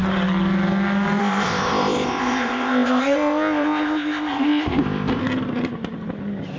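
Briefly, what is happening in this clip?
Audi Quattro rally cars' turbocharged inline five-cylinder engines at full throttle. The engine note climbs through the revs again and again and drops back at each gear change or lift, with short breaks between the climbs.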